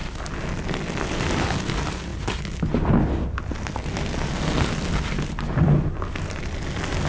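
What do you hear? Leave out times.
Soft, crisp powder-coated blocks being crushed and squeezed by gloved hands: a continuous crackling crunch.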